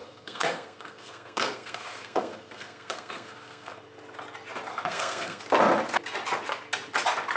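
Cardboard box and red plastic tray of a gaming mouse handled during unboxing: a few scattered clicks and taps as the box is opened, then from about halfway a longer stretch of cardboard and plastic rustling and scraping as the tray is slid out and the mouse lifted from it, with one sharp knock partway through.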